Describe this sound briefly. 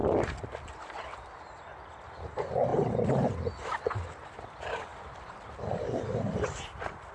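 Boxer dog growling in play with a ball held in its mouth: a string of rough growls.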